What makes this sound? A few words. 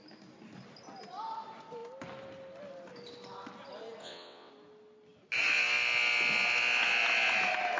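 buzzer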